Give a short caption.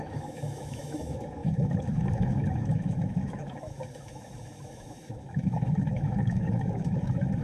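Scuba diver breathing through a regulator underwater: a short hiss on each inhale.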